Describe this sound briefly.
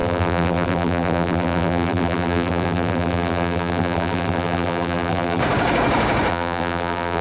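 Vintage single-cylinder two-stroke diesel tractor engines chugging past one after another with a fast, steady pulse.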